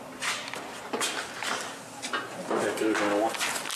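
Indistinct speech, low and short, with a few light clicks and knocks.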